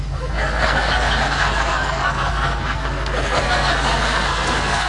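Sitcom studio audience laughing, swelling about half a second in and carrying on as a steady wash of laughter.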